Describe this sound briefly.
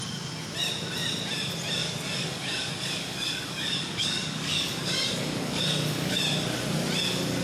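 A bird calling faintly.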